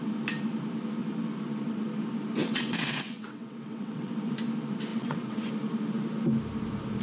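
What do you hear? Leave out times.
Electric arc welder striking short tack welds on thin sheet steel.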